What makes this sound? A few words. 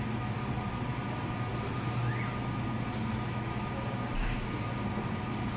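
hum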